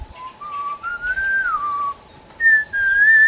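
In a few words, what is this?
whistling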